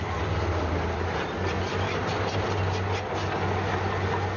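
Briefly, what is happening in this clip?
Caterpillar D6D crawler dozer working rock, its diesel engine running under load while the steel tracks clank and the blade scrapes and breaks the ground.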